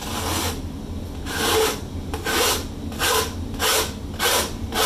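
A series of short rasping strokes, something rubbed repeatedly across a stretched canvas through wet acrylic paint. There are seven or eight strokes, falling into an even rhythm of about one every half second from about one and a half seconds in.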